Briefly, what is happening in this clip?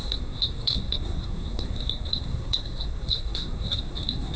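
Hedgehogs eating from bowls: faint, rapid, irregular crunching, clicking and smacking, over a low steady rumble.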